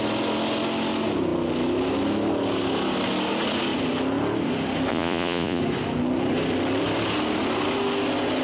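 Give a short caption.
Engines of lifted mud trucks running hard at high revs while driving through a mud pit.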